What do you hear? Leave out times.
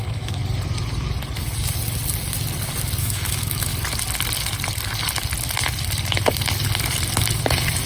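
Small wok of oil sizzling over a wood fire as spiders fry in it, with a steady low rumble underneath.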